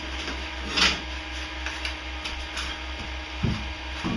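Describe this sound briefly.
Handling and unwrapping a plastic-wrapped wooden shipping crate.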